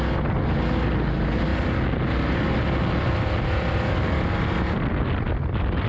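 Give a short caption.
Ford Outlaw figure-8 race car's engine heard from inside the cockpit, running hard at racing speed. Its pitch rises and falls repeatedly as the throttle is worked through the track, with wind noise on the microphone.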